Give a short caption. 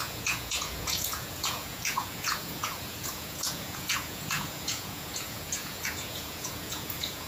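A person chewing a soft bread roll filled with chocolate and cheese.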